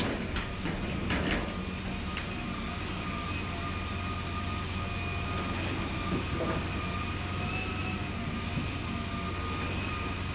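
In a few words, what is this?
excavator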